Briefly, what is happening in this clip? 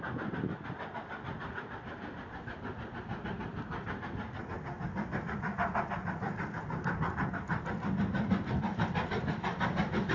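GWR Castle class 4-6-0 steam locomotive working hard up a steep bank.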